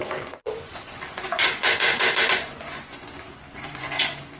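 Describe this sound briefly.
Light clicks and scraping of plastic kitchenware as blended corn mash is poured from a blender jar into a plastic sieve and pressed through.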